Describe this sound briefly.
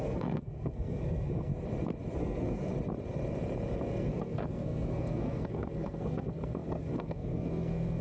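Maxi-scooter engine running at a steady cruise, with wind and road noise. The engine note holds steady.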